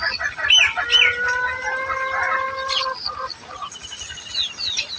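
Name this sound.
bird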